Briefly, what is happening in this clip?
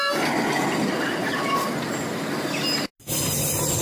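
Darjeeling Himalayan Railway toy train running, heard from inside a coach.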